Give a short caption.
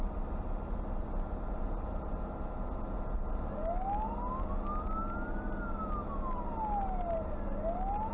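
Cab of a Tatra 148 fire engine under way, its air-cooled V8 diesel running steadily.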